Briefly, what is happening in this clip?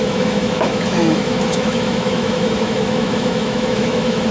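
Steady mechanical hum with a constant tone, like a kitchen appliance or fan running.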